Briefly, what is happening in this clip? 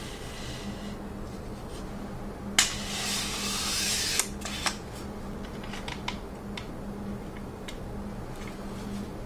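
Plywood jig parts being handled: the wooden arm and fence slid and rubbed against each other in a few bursts of scraping, with scattered clicks and light knocks as parts are set down and knobs fitted. A low steady hum runs underneath.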